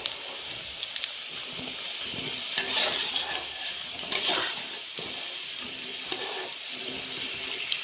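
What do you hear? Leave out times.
Potato wedges sizzling in hot oil in a karahi as a metal spatula scrapes and knocks against the pan, lifting the fried potatoes out, with a few sharper metal clinks along the way.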